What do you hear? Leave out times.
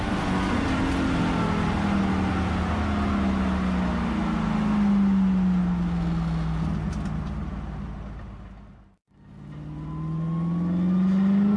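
Twin-turbo 4.2-litre 40-valve Audi V8 pulling hard, heard from inside the cabin, its note climbing with the revs and dropping back at each gear change.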